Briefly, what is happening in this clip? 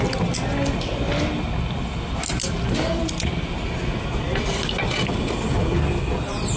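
A few sharp clicks and taps.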